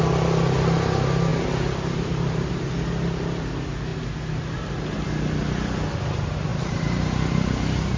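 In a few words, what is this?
vehicle engine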